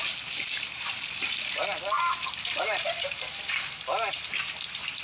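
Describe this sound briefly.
Water spraying from a garden hose onto an elephant calf and its mother, a steady hiss.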